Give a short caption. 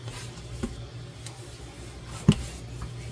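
Hands kneading sourdough bread dough on a silicone baking mat: soft, faint pressing and rubbing sounds.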